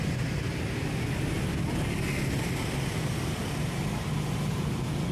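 Steady low drone of a vehicle's engine with road and wind noise, heard from on board the moving vehicle.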